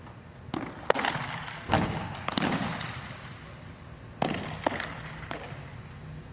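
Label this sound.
baseball glove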